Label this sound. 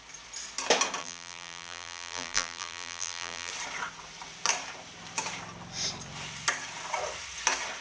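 stirring pot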